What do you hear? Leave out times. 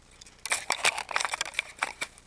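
Handling noise of a small handheld camera being fumbled and turned around.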